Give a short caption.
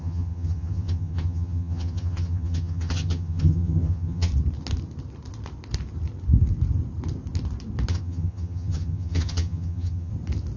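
Brushwood bonfire crackling, with many sharp irregular pops and snaps over a low rumble.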